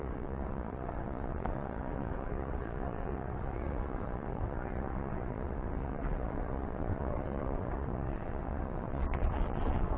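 Steady crowd-and-building ambience of an airport terminal concourse with a heavy low rumble, picked up on a camera carried while walking; a few short clicks near the end.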